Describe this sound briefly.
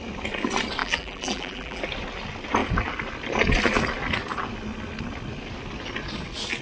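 Mountain bike rolling down a rough trail: tyres on dirt and gravel, with frequent clattering knocks from the bike over bumps.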